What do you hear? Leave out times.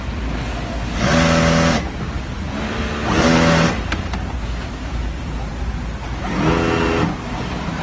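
Juki industrial sewing machine stitching disposable gown fabric in short runs.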